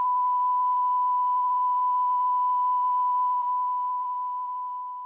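A steady, loud, single-pitch sine tone like a test beep, with a faint click just after it starts, fading out over the last two seconds.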